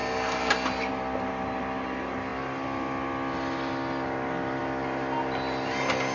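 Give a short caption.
Small electric motor running a threaded spindle drive with brass nuts on a scale RC hook-lift chassis, a steady whine.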